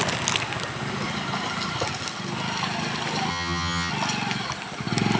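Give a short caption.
Motorcycle engines running at low speed as the bikes pick their way through deep mud ruts.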